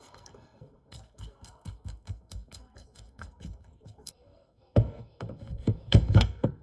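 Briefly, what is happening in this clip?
Kitchen handling sounds on a rice cooker: small clicks and taps as corn kernels are tipped into the rice cooker's inner pot and stirred with a wooden spatula.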